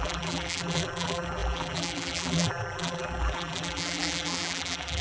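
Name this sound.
car engine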